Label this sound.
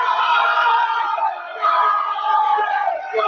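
crowd cheering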